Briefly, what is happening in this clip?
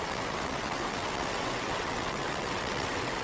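Steady rush of ocean surf.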